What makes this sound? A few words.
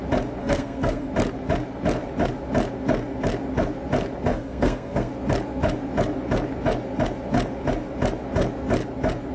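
rhythmic knocking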